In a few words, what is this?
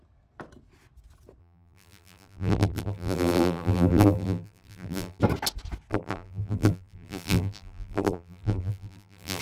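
furniture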